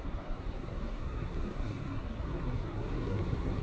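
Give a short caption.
Motorcycle ridden at road speed: steady wind rush over the onboard camera's microphone mixed with engine and tyre noise.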